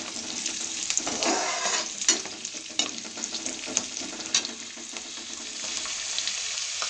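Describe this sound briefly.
Garlic cloves, whole spices and dried red chillies sizzling in hot mustard oil in a steel kadhai, roasting in the oil, with a steady frying hiss. A metal spoon scrapes and stirs against the pan over and over.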